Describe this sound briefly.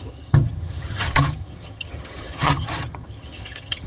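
Irregular clicks, clacks and knocks of plastic spring clamps and one-handed bar clamps being handled, set and laid down on a steel worktable around a glued-up wooden casting pattern.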